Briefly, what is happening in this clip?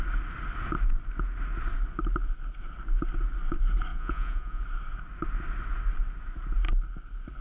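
Skis carving and sliding over snow, heard through a helmet-mounted camera: a steady muffled rush of snow and wind noise with frequent knocks as the skis hit bumps and turn.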